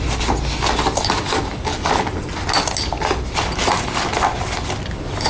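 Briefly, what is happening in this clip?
Paper bills and banknotes rustling as they are handled, mixed with light clicks and clinks of china and a small spoon on a table.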